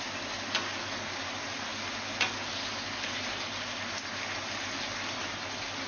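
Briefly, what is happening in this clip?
Daikon radish steak slices sizzling steadily in a frying pan, with a few sharp clicks as chopsticks turn the slices against the pan.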